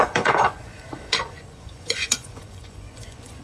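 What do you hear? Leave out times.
Utensils and dishes clinking and knocking as food is handled and dished up: a handful of separate sharp knocks.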